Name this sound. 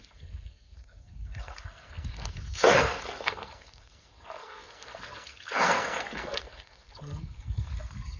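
water splash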